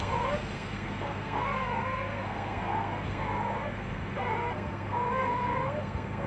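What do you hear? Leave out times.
Asian small-clawed otter whining.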